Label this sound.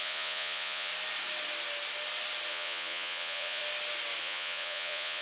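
angle grinder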